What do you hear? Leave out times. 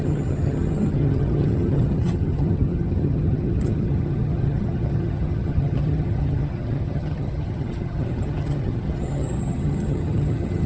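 A car driving along a street, heard from the car itself: a steady low rumble of engine and road noise.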